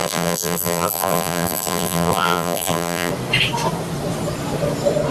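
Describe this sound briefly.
Small metal hand tools clicking and tapping on a motorcycle's valve gear: a ring spanner working the tappet locknut and an adjusting tool on the adjuster screw.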